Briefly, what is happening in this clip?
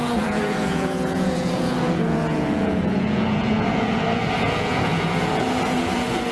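Race car engines on a dirt oval, loud and overlapping, their pitch rising and falling repeatedly as the cars accelerate and slow around the track.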